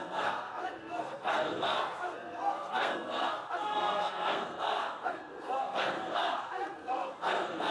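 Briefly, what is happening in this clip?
A large group of men chanting loudly and rhythmically together in Sufi dhikr, many voices overlapping in a steady, pulsing chorus.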